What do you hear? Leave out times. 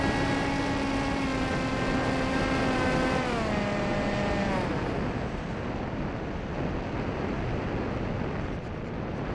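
An RC model airplane's motor and propeller, heard through its onboard camera over wind rush.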